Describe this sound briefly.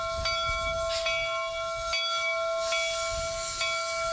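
Steam locomotive whistle held in one long chord over hissing steam.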